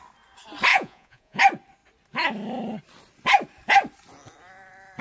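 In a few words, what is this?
dog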